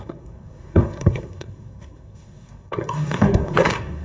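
Metal encoder cover being handled on a wooden workbench: two light knocks about a second in, then a louder clatter of knocks about three seconds in as the cover is slid up off the encoder.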